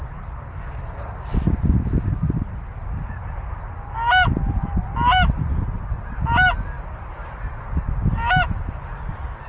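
Four loud two-note goose honks, each with a sharp break in pitch, spaced one to two seconds apart in the second half. Low wind rumble on the microphone underneath.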